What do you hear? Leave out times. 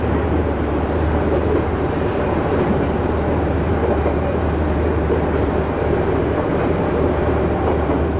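Chichibu Railway 5000 series electric train running along the line, heard from inside the driver's cab: steady running noise of the wheels on the rails and the running gear.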